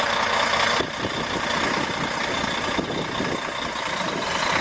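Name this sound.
truck engine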